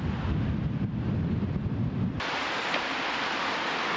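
Outdoor wind buffeting the microphone as a dense low rumble; about two and a half seconds in it cuts abruptly to a steadier, higher rushing noise.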